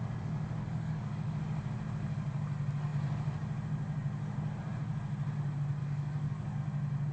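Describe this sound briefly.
Diesel engine of a loaded logging truck running steadily.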